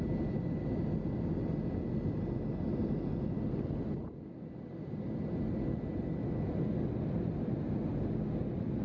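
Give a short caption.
Steady cabin noise inside an Airbus A321 airliner descending on approach: a constant roar of engines and airflow with a faint high whine held steady.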